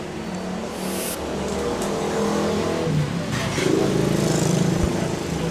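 A motor vehicle's engine going past, its hum growing louder to a peak about four to five seconds in and easing off near the end, with two brief rasping noises, about a second in and again near four seconds.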